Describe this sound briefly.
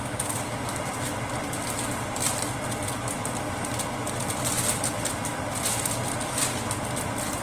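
Steady whooshing of a kitchen range-hood fan, with light irregular crackling from liquid cooking in a wok.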